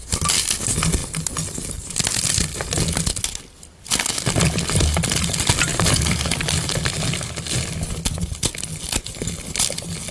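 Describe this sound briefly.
Hands crushing and crumbling blocks of plain white gym chalk: dense crunching and crackling as the chalk breaks and flakes apart, with a few brief pauses.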